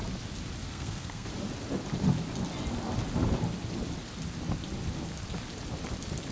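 Storm wind buffeting the microphone as an irregular low rumble that swells about two and three seconds in, over a steady hiss of rain.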